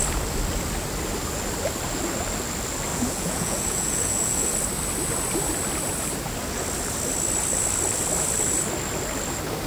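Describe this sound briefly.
Bush-crickets singing.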